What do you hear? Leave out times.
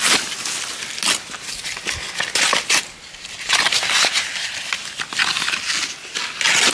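Irregular rustling and crinkling: a run of short scrapes and crackles.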